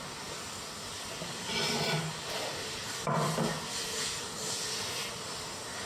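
A plywood chair slat scraped across a wooden floor, then set down with one sharp wooden knock about three seconds in and a lighter knock just after, followed by soft scuffing as it is pushed into place.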